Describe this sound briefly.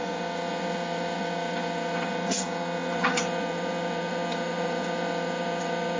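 A steady electrical mains hum, level and unchanging in pitch.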